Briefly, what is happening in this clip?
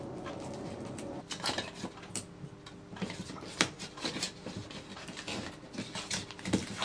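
Screwdriver prising a plastic electrical back box out of a plasterboard wall: scattered small clicks, scrapes and knocks of metal against plastic.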